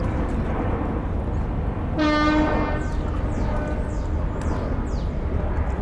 Battery Park, New York, NY, USA - Battery Park, Lower Manhattan
Battery Park, Lower Manhattan: sound of water, helicopters passing by and announcements from the tour boats.
Zoom H6
14 April, 09:00